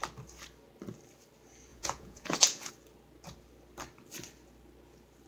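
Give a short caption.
Butter slime being kneaded and squished by hand, giving irregular wet clicks and pops.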